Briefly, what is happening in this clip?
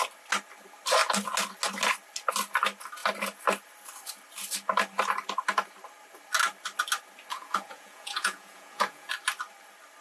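Unpacking and handling: cardboard boxes opened, plastic wrapping rustled, and the hard plastic parts of conference microphone units clicking and knocking as they are taken out and set down. The clicks and rustles come in irregular clusters.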